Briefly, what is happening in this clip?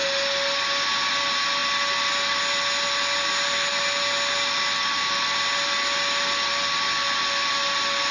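Wet/dry shop vacuum running steadily with its bare hose worked over the rug, drawing up freshly applied dye.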